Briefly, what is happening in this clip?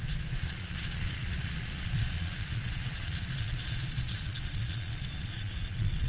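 A car driving along city streets: a steady low rumble of engine and road noise.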